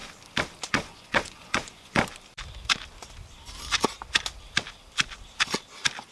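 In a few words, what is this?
chopping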